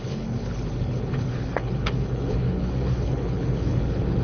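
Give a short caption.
Inside a moving car: a steady low rumble of engine and tyre noise that grows slowly louder as the car drives along the street.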